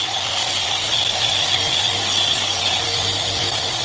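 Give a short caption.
Electric random orbital sander running on a plexiglass (acrylic) sheet.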